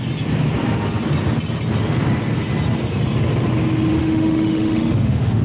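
Steady traffic noise: vehicle engines running and road noise in moving street traffic. A single steady tone is held for about a second and a half past the middle.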